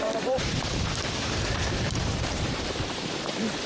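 A voice briefly near the start, then steady open-air noise with a few light clicks and knocks.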